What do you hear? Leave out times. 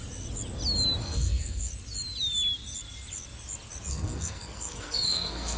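Outdoor nature ambience: insects chirping in a rapid, steady pulse, while a bird gives a short downward-sliding whistle a few times.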